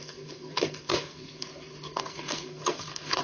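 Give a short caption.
Die-cut card pieces of a 3D puzzle kit being pressed out of their sheet by hand: an irregular run of sharp clicks and snaps as the card tabs break free.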